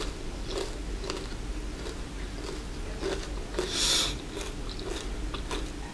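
A person chewing a mouthful of bacon close to the microphone: soft wet clicks and mouth noises throughout, with a brief louder rustly burst about four seconds in.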